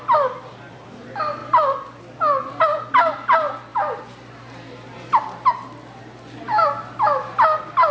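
Gobbler yelping on a turkey mouth call: slow, coarse yelps in short runs of several notes, each note dropping in pitch.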